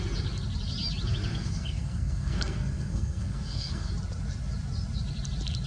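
Birds chirping now and then over a steady low rumble, with a few light clicks.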